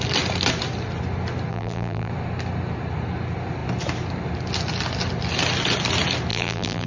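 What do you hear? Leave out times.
Plastic packaging being crinkled and torn open in irregular bursts of crackling and clicks, over a steady low hum.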